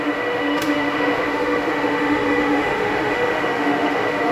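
Manual metal lathe running in reverse, with a steady hum and a constant high whine from its motor and gearing. The carriage is being power-driven back out along the 4.5 TPI thread with the half nut engaged, as an imperial thread cut on a metric lead screw requires.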